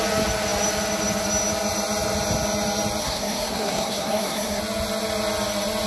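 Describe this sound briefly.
An engine running steadily, its hum slowly growing fainter.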